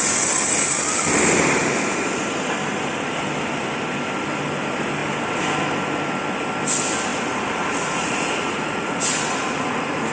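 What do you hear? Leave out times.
LPG cylinder airtightness testing machine running: a steady high-pitched hiss and whistle of compressed air over machine hum.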